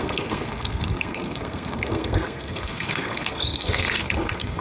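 Water pouring from a spring spout in a stone wall, splashing onto the stones and over hands being washed, with the splashing busiest about three to four seconds in. Birds chirp in the background, with a short call just before four seconds.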